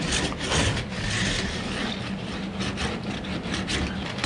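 Spline roller pressing a rubber spline into the groove of a window-screen frame over the mesh, a repeated rubbing, scraping noise as it is run along while the spline is pulled taut.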